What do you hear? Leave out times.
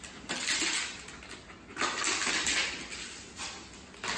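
A German Shepherd and a blue bay shepherd puppy playing rough on a tile floor: irregular scrabbling and clicking of claws on the tiles, mixed with the crinkling and clatter of a plastic water bottle.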